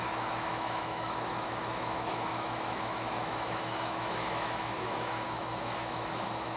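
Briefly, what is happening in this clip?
A drum-type wet/dry vacuum cleaner running steadily: one continuous, unchanging motor-and-airflow noise.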